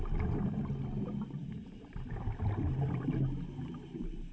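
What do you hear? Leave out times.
A diver breathing through surface-supplied diving gear underwater.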